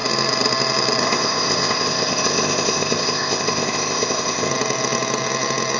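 LRP nitro engine of an RC buggy idling steadily through its tuned pipe, on its first run-in tank with a new carburettor on factory settings.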